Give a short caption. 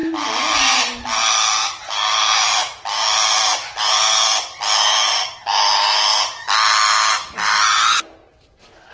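Parrot screeching in protest while held in a towel for an injection.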